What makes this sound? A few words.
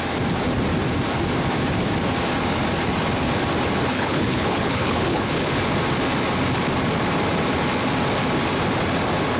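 vehicle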